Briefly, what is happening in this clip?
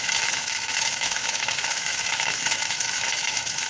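Meat sizzling and crackling as it cooks over high heat: a steady hiss dotted with small pops.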